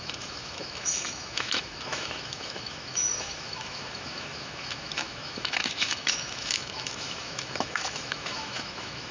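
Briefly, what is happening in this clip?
Hand-work sounds of preparing a green bamboo cooking tube: scattered light clicks and knocks.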